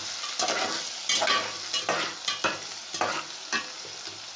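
Onions and chopped garlic-ginger sizzling in hot ghee in a cooking pot, stirred with a spoon that scrapes the pot in irregular strokes.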